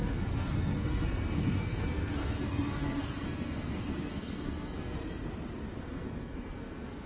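Double-stack intermodal container cars rolling past on the rails, a steady rumble and rattle of wheels that fades as the end of the train passes and moves off.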